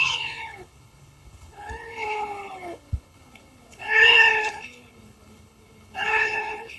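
Domestic cat meowing four times, a second or two apart, the third call the loudest: a cat calling for attention.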